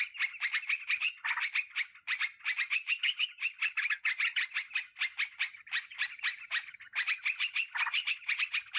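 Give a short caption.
Yellow-vented bulbul (trucukan) calling in a dense, fast chatter of repeated notes with brief pauses. It is a lure recording meant to draw wild bulbuls in and set caged ones calling.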